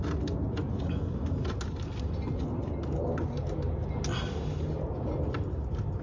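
Scattered light clicks and taps at irregular moments, from gloved hands and a tool working at a motorcycle's oil filter up under the fairing, over a steady low rumble.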